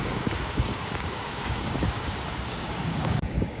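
Wind blowing over the microphone, a steady rushing noise with low buffeting. About three and a half seconds in it cuts to a duller, quieter wind.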